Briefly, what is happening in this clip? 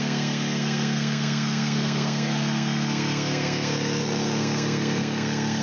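Motorcycle engine driving a homemade band sawmill, running steadily with a high hiss from the band blade.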